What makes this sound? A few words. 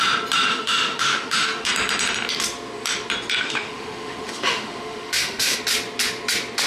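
hammer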